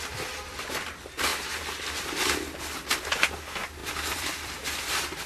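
Nylon carry bag rustling and scraping as it is pulled over a folded camping cot's frame, with scattered light knocks and clicks of the frame's poles. A steady low hum runs underneath.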